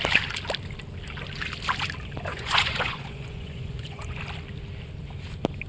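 Light clicks and crackles from a small wood cooking fire as thin split sticks are pushed in and rearranged, over a steady background hiss. A single sharp tick comes about five and a half seconds in.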